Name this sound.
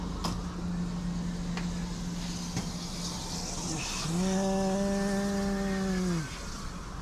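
siren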